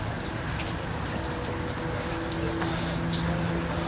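Steady trickling and splashing of moving water from a running reef aquarium, with a faint low hum joining in during the second half.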